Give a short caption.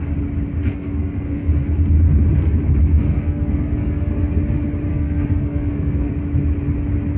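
Inside an LVS-86 articulated tram in motion.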